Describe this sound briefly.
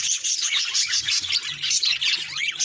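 A flock of budgerigars chattering and warbling steadily, a dense stream of chirps and squawks, with a few low thumps mixed in.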